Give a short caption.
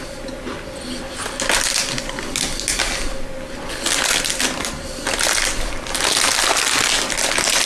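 Plastic wrapper of a cheese-cracker packet crinkling as it is handled and turned over.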